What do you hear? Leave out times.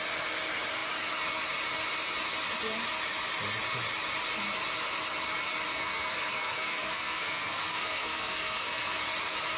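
Small handheld hair dryer running steadily on a wet dog's coat: an even blowing noise with a faint constant hum.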